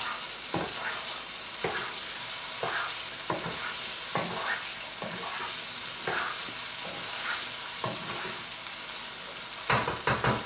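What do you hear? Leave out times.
Chicken pieces sizzling as they fry in sauce in a nonstick wok, with a wooden spoon stirring and knocking against the pan.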